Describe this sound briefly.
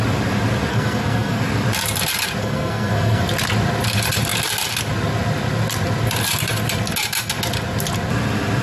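Stir-frying in a non-stick wok: a steady sizzle over a low hum.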